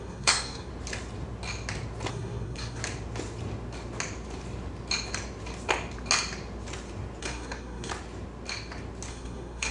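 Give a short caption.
Wooden nunchaku clicking and clinking as they are swung, caught and passed hand to hand around the waist and neck.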